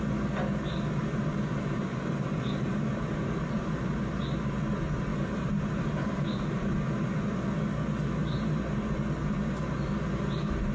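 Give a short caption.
Quadcopter camera drone hovering, a steady hum.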